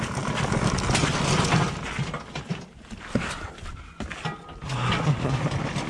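Clattering and knocking of a Yamaha Banshee ATV, engine off, as it is pushed up aluminium loading ramps into a pickup bed, with a man's grunts of effort twice.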